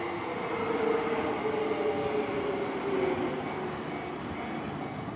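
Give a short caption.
Japanese railway level-crossing alarm ringing steadily.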